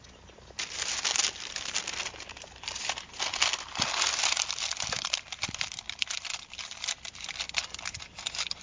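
Sheet of baking paper crinkling and rustling as it is pressed and folded into a cast-iron mini Dutch oven as a liner, starting about half a second in.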